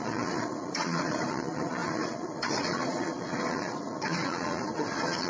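Thin batter being stirred and beaten in a large metal bowl, a louder stroke coming about every second and a half over steady noise.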